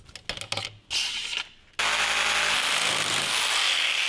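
A few light clicks and handling knocks, then about halfway in a cordless power saw starts suddenly and runs steadily, cutting through a metal bicycle handlebar with a loud hissing cut over the motor's hum.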